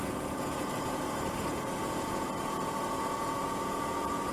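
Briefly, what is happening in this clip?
Honda CB500X's parallel-twin engine running at cruising speed while the bike is ridden.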